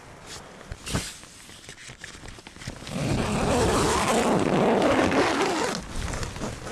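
A nylon tent door being unzipped and the fabric flap pushed aside, a noisy rasp and rustle that swells to its loudest about two-thirds of the way through. A single sharp click comes about half a second in.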